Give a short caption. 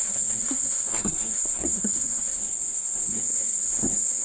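A steady, high-pitched insect chorus, with faint irregular footsteps through brush and leaves.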